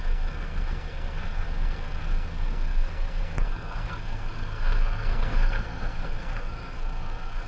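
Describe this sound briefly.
Touring motorcycle engine running as the bike rides along a gravel road, heard from on board, its low hum stepping up and down in pitch several times with changes of speed and gear. Wind and road noise underneath.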